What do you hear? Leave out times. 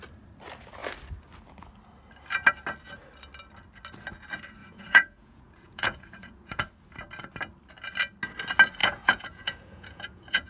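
Clay roof tiles clinking and knocking against each other as they are handled and shifted into place, in scattered clusters of sharp clinks with a short ringing.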